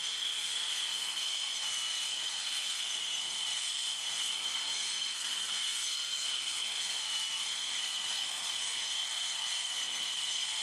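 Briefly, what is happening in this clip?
English Electric Canberra's twin Rolls-Royce Avon turbojets running on the ground at close range: a loud, steady high-pitched whine over a rushing jet noise.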